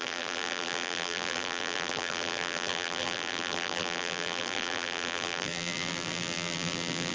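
LLY Duramax 6.6 L V8 turbodiesel idling steadily. About five and a half seconds in, the sound cuts abruptly to a slightly quieter, lower-toned run of the same kind.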